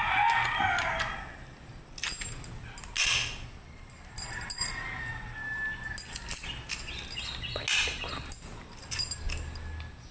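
A rooster crows once in the background for about two seconds, then come several sharp metal clicks and knocks as the shackle of an alarm padlock is pushed in and worked. The padlock's alarm stays silent, which the owner suspects is down to a battery fitted the wrong way round.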